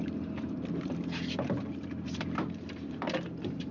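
Steady low hum on a small fishing boat, with about half a dozen short knocks and slaps as a halibut is handled and laid on the measuring board.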